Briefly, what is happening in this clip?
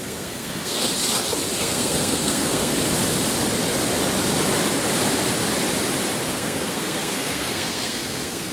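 Pacific Ocean surf breaking and washing onto a beach: a steady hiss of waves that swells and ebbs.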